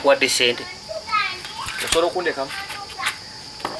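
Mainly speech: men talking, in short bursts, with other voices faintly behind them.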